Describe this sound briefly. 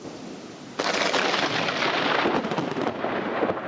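Thunderclap.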